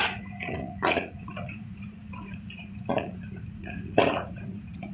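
Potato pakoras sizzling and bubbling in hot ghee in a karahi, with a metal spoon scraping and knocking against the pan four times as they are turned.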